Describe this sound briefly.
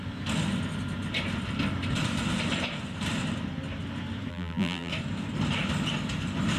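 Tracked excavator's diesel engine running steadily while it handles a steel narrow-gauge peat wagon.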